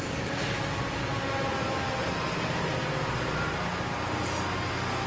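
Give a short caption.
A train in motion.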